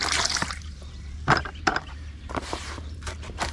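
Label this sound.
pouring water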